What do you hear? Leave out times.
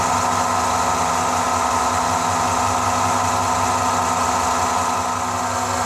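Lathe motor running steadily, turning an acrylic tube: a hum made of several fixed tones over a light hiss.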